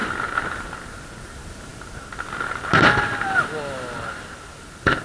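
Fireworks shells bursting: a bang at the start, the loudest about three seconds in, then two more half a second apart near the end, each trailing off after the crack.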